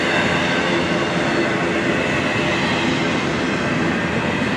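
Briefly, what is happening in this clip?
Intermodal freight train's double-stack container cars and trailer-carrying flatcars rolling past: steel wheels on rail make a loud, steady rumble, with a few faint ringing tones held over it.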